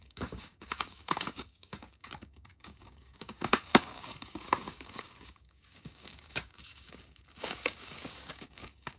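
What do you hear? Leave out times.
Plastic and paper packaging crinkling, rustling and tearing in irregular bursts as cellophane-wrapped craft embellishments are handled and pulled out of a box.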